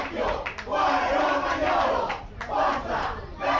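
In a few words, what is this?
crowd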